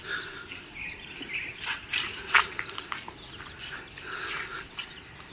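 Chicks peeping faintly: many short, high, falling chirps, with a few light clicks mixed in.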